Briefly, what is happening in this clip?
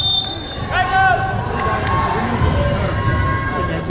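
Basketball bouncing on a wooden gym floor amid players' and coaches' voices.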